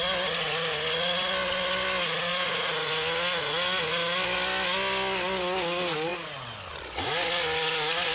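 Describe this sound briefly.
Lawn mower engine running steadily while cutting grass, its pitch wavering slightly under load.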